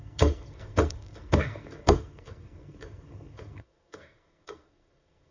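Regular sharp clicking, about two clicks a second, over a faint low hum; the clicking stops a little over one and a half seconds in and the hum cuts off about three and a half seconds in.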